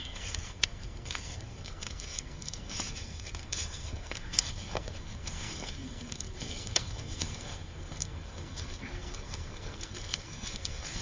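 Scissors snipping down the side of a polythene bag plant pot, with the plastic crinkling. The snips are faint and irregular.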